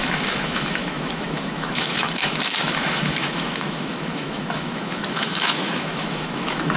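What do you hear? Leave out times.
Cord being pulled through the edge of a polar bear hide and drawn tight around a wooden stretching frame. A few short scratchy rustles and snaps.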